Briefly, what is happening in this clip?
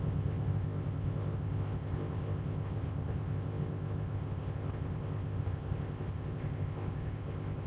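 Steady road and engine noise inside a car cabin at motorway speed, with a strong low hum underneath.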